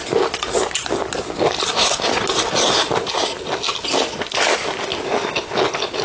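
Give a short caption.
A person chewing and crunching food close to a clip-on microphone: a dense, unbroken run of small crunches and mouth clicks.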